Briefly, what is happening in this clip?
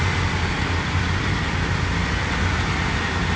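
Heavy diesel dump truck engines running steadily, one truck with its bed raised to tip a load of dirt.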